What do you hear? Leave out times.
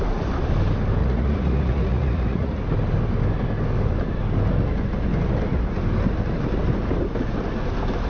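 Adventure motorcycle riding through a shallow, rocky river ford: its engine runs steadily under the rush and splash of water thrown up by the wheels, with wind noise on the microphone.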